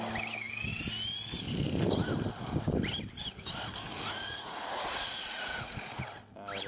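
Electric motor and drivetrain of a 6S RC buggy whining as it drives, the pitch rising and falling as the throttle is worked and holding high and steady for about a second near the middle. Rough tyre noise on asphalt joins around one and a half to two and a half seconds in.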